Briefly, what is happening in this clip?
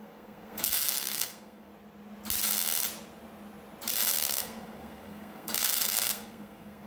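MIG welder stitch-welding a sheet-metal butt seam on a car rocker panel.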